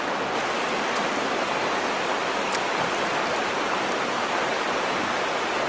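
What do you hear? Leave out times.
Mountain stream running: a steady, even rush of water with no change.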